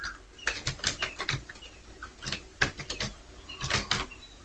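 Computer keyboard keys clicking as a word is typed, in three quick bursts of keystrokes.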